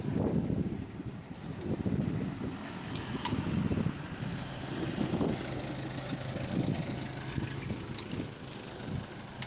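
A motor vehicle's engine running with a steady low hum, under gusts of wind rumble on the microphone from a bicycle ride.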